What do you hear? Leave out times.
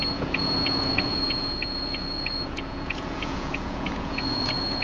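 Car engine running, heard from inside the cabin, with the even ticking of the car's flasher relay over it. A thin high-pitched whine comes and goes.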